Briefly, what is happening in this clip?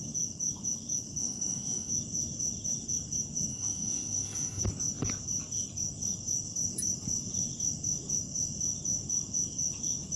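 Crickets chirping.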